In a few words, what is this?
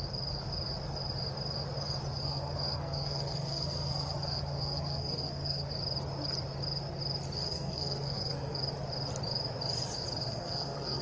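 cricket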